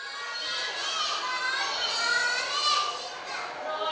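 A classroom of young children's voices, many talking and calling out at once so that their high voices overlap. It fades in over the first second.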